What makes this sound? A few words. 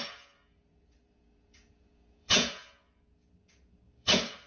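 air pistol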